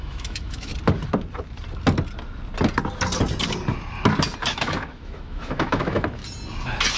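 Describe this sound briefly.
Scrap metal being handled: a run of clinks and knocks, with several longer clattering crashes as pieces are tossed and pushed about.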